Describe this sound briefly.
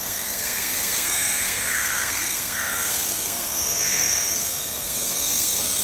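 Birds calling over and over.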